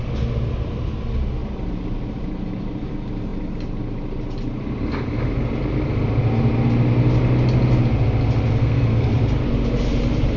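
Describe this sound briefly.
Mercedes-Benz Citaro C2 city bus heard from inside the passenger cabin while driving: a steady low engine drone with whining tones that glide up and down in pitch as the bus changes speed.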